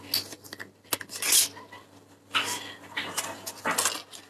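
A few short, sharp clicks and soft rustles close to the microphone, with quiet gaps between, over a faint steady hum.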